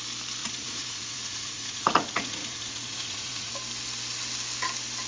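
Minced garlic frying in hot oil in a stainless steel pan, with a steady high sizzle as it is stirred. A metal spoon clicks sharply against the pan a few times about two seconds in, and once more near the end.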